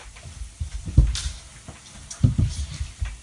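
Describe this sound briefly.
Scattered clicks and dull knocks.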